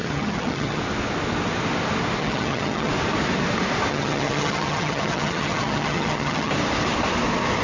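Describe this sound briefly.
Two-car Siemens-Duewag U2A light rail train passing close by, its steel wheels rumbling and clicking over the rails.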